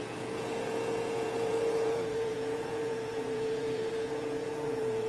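Bissell Powerforce bagless 6579 upright vacuum cleaner switched on, its motor spinning up to speed within about half a second and then running with a steady whine and rush of air. It makes a startup noise that the owner puts down to the bearings.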